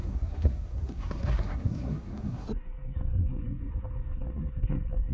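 Wind rumbling on an action camera's microphone over sea-kayak sounds: water slapping the plastic hull and small knocks of gear.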